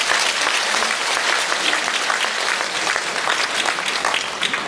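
Audience applauding in a hall, a dense spatter of many hands clapping that thins out near the end.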